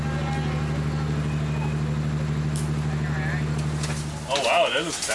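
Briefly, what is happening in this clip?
Diesel locomotive's engine running with a steady low hum.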